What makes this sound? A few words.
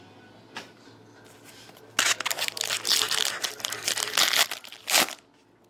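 card pack wrapper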